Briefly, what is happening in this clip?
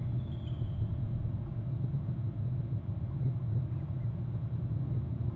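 Steady low rumble of wind buffeting an outdoor microphone, its loudness slowly swelling and easing.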